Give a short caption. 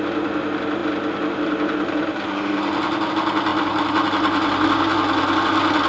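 A small hammer tapping about a dozen times in quick succession on a Rocklite Ebano fretboard.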